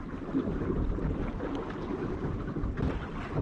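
Wind buffeting the microphone and sea water lapping against the hull of a small boat, with one sharp knock about three seconds in.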